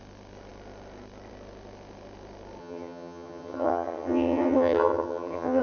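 Steady low mains hum and hiss on an old video soundtrack, then a person's voice speaking briefly from about three and a half seconds in.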